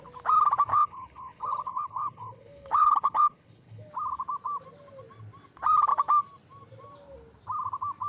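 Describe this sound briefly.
Zebra dove (perkutut) singing.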